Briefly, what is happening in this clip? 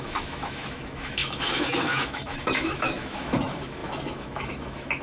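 Close-up eating sounds: metal chopsticks clicking and scraping against a metal pan, and chewing.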